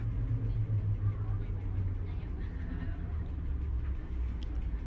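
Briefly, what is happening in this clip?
Cabin sound of a NAW trolleybus on the move: a steady low rumble from the running gear and tyres on the road.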